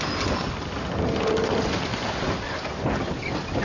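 Whole spiced fish frying in oil on a tawa: a steady sizzling hiss with scattered small crackles.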